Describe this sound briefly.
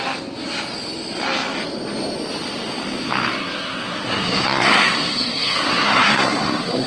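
Electric Thunder Tiger Raptor E700 RC helicopter flying 3D aerobatics overhead: a steady high motor and gear whine with the rotor blades whooshing in quick pulses.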